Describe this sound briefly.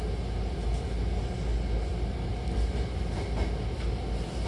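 Hankyu Takarazuka Line electric train running at speed, heard from inside the car: a steady rumble of wheels on rail with a constant low hum.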